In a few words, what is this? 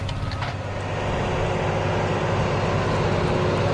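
tractor engine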